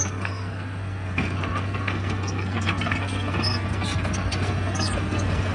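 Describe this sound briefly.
Heavy diesel earthmoving machinery working.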